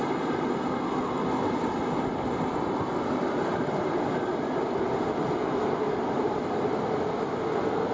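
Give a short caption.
Softronic Phoenix electric locomotive standing at the platform, its equipment running with a steady, loud hum. Several faint tones glide up and back down a few times.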